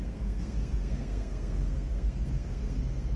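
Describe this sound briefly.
Moving car heard from inside the cabin.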